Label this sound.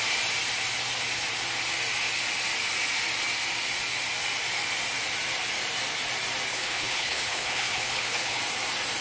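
sawmill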